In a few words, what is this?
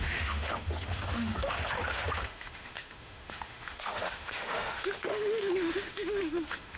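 water splashing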